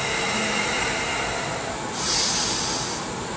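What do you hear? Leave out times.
A man breathing while holding a one-legged standing balance pose.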